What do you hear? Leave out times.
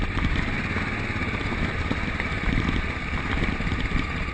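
Single-cylinder Yamaha Ténéré engine running steadily while riding a dirt forest track, with wind noise on the bike-mounted camera's microphone. A few brief knocks from the bike over bumps.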